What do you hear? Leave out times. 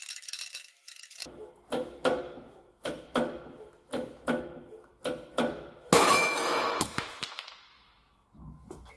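A seized, rusty bolt in a cast rebar cutter being forced out under a hydraulic press.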